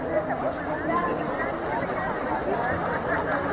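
Several voices talking and calling out over one another, with no single clear speaker.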